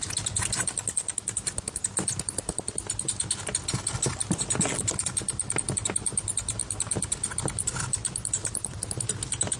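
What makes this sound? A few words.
bat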